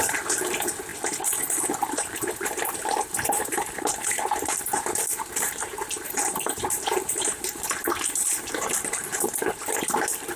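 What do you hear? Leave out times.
Rain falling.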